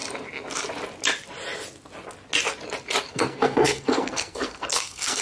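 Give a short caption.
Close-miked eating of crispy battered fried chicken: the coating crunches and crackles in dense, irregular bites, with chewing between them.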